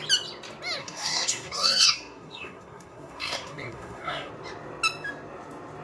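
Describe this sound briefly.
Small pet parrots calling: many short chirps and squawks.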